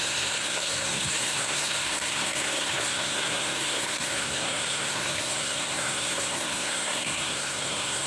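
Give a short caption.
Raw banana slices deep-frying in olive oil in a pan: a steady, dense sizzle with small crackles, growing slightly quieter.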